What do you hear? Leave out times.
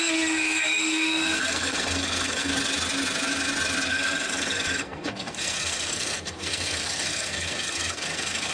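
An electric sanding or grinding tool whining as it works on the steel frame of an old hand saw.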